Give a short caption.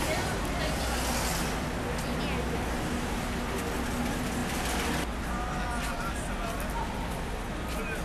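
Busy city street ambience: passing pedestrians talking and chatting over a steady low rumble of road traffic.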